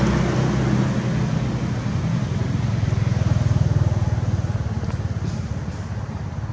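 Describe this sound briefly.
A motor vehicle passing by.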